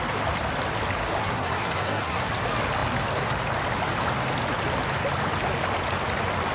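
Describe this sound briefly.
Water of a shallow, rocky stream running over stones: a steady, even rush with no pauses.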